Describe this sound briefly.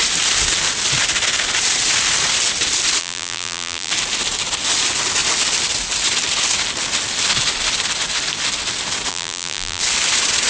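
Hands in plastic gloves rubbing wet, soapy wool felt against bubble wrap: a continuous scratchy, crackly rubbing. This is the fulling of a felt slipper, working it down to size.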